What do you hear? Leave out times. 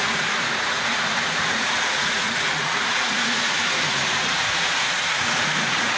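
Model railway train running on the layout: a steady hiss of wheels on the track with a low motor hum that wavers in pitch and strength.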